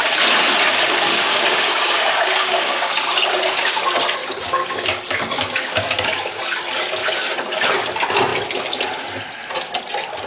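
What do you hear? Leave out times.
Water running steadily from the kitchen sink's drain pipe into a bucket, splashing.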